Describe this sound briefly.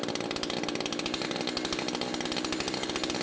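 Echo CS-590 chainsaw's two-stroke engine idling steadily while its low-speed carburetor screw is adjusted.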